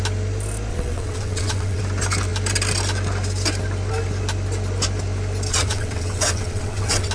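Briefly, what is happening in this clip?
Heavy-equipment engine running steadily under load while lifting a stuck car.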